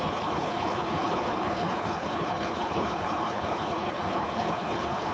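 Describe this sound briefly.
Triple roller mill running steadily as it grinds Prussian Blue pigment into boiled linseed oil, a constant mechanical hum with a few held tones that does not change.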